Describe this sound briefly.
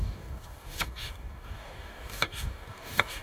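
Kitchen knife chopping ginger and shallot on a wooden cutting board: quick, irregular knocks of the blade striking the board.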